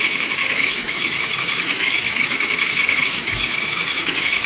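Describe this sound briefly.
Battery-powered Lego train running on plastic track: a steady electric-motor whine over the rattle of wheels and carriages.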